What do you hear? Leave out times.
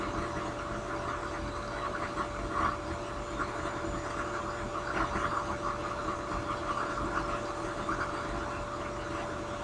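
Drill press spinning a sanding drum: a steady motor hum under a rough sanding rasp that swells and eases as a briar pipe bowl is pressed against the drum and shaped.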